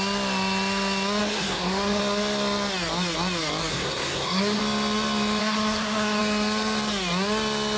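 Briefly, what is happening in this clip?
Two-stroke chainsaw running at high revs while carving wood.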